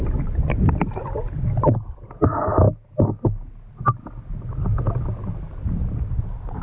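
Muffled sloshing and knocking of lake water heard from just below the surface, with many short clicks and a brief louder gush about two and a half seconds in. Near the end a louder rush of wind and water takes over as the sound comes back above the surface.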